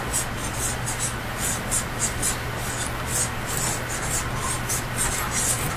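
Marker pen writing on a flip-chart pad on an easel: an uneven run of short, high scratchy strokes, about two a second.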